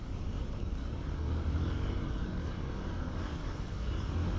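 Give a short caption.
Off-road motorcycle engine, most likely a Hero XPulse 200, running on a rough dirt trail.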